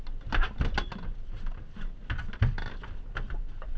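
Irregular clicks and light knocks of a landing net, fish grip and a landed bluefish being handled on a fiberglass boat deck, with a couple of duller thuds about two and a half seconds in.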